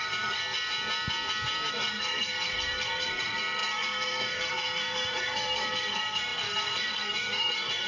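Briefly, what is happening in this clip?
Church bells pealing rapidly and continuously, many ringing tones held over a fast, even run of strikes, with crowd voices faint beneath.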